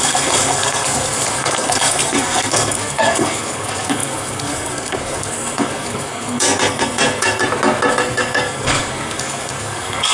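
Chili chicken in thick sauce simmering in a nonstick pan on low flame, stirred with a spatula that clicks and scrapes against the pan. About six and a half seconds in, a quick run of spatula knocks lasts about two seconds.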